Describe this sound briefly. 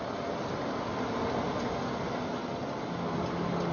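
Concrete mixer truck's diesel engine running steadily.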